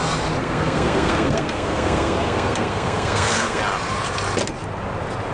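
Aluminum trailer entry door being worked by hand: two sharp latch clicks, one about a second in and one near the end, with short rasping sweeps of the door moving between them.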